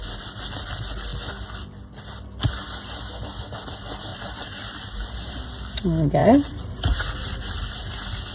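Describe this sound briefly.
A cloth rubbing briskly back and forth over a painted paper sheet, buffing in a homemade Vaseline-and-alcohol sealant, as a rapid swishing rasp.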